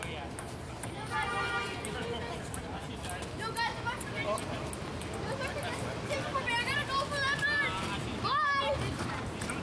Soundscapes > Urban
People playing ping pong at Seward Park
Some people playing ping pong at Seward Pard, Chinatown NYC
field, kids, people, pingpong, recording, walk